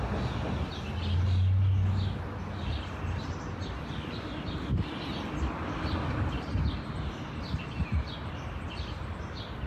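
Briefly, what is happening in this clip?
Small birds chirping over and over against a steady outdoor background hiss.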